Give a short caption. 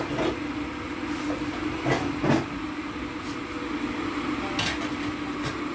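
Steady whirring hum of a kitchen cooker-hood extractor fan running over the gas hob, with about eight scattered knocks and clinks of dishes and utensils.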